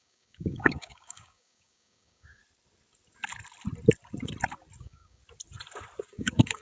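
Water sloshing and splashing around a wooden rowboat as it is rowed with oars, in irregular bursts with a quiet gap early on, and two sharp knocks in the second half.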